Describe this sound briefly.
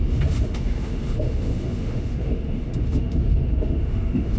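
Passenger train running on the track, heard from inside the carriage: a steady low rumble of wheels and rails with scattered clicks and knocks.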